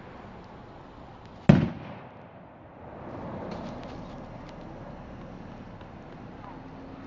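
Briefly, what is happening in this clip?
Homemade fireworks rockets going off.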